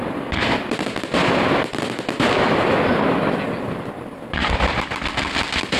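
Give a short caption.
Fireworks display: aerial shells bursting one after another over dense crackling from the stars.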